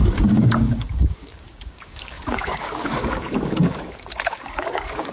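Wooden canoe being paddled: water lapping and splashing around the hull and paddle, with a few small splashes from the strokes. A loud low rumble, like wind on the microphone, fills the first second and a half, then drops away.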